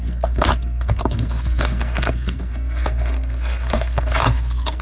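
Cardboard trading-card deck box being handled and worked open by hand: scattered light clicks, taps and crinkly scrapes of the card stock, a few sharper ticks standing out.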